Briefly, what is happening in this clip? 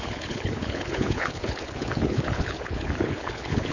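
Mountain bike tyres rolling over a loose gravel road: a steady crunching rumble with scattered small clicks of stones, and wind buffeting the microphone.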